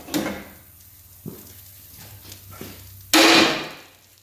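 One loud metal clang about three seconds in, ringing briefly as it fades, from the old steel pickup bumper being knocked loose after being cut with a torch. A few lighter knocks come before it.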